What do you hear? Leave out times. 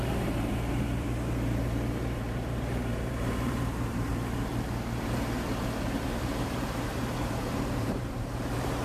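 An engine idling steadily, an even low hum that does not change.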